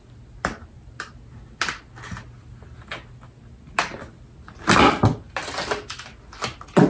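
Plastic lash packaging being handled: scattered light clicks and taps, with a denser rustle about four and a half seconds in.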